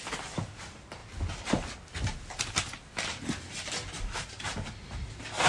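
Rustling of torn strips of old shoji paper being gathered and handled, mixed with soft footsteps and shuffling on tatami mats. There is a louder rustle right at the start and another about five seconds in.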